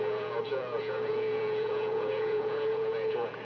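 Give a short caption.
Galaxy CB radio receiving an incoming voice transmission through its speaker, the speech garbled and noisy, not clear enough to make out.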